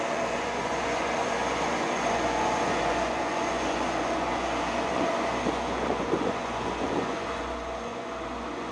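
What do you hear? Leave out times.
Cat CB-534D vibratory asphalt roller running steadily, its diesel engine droning over a deep bass hum.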